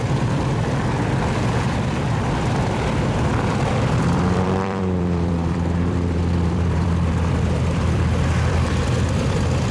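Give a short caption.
Cessna 195's seven-cylinder Jacobs radial engine running at taxi power as the plane taxis, a steady low engine note with propeller noise.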